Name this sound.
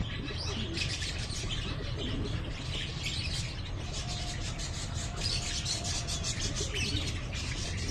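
birds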